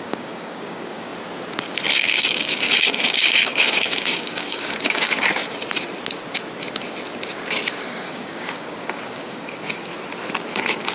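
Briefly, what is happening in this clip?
Hands working loose potting soil among eggshells, seashells and a glass dish: rustling and crinkling handling noises with scattered small clicks and taps.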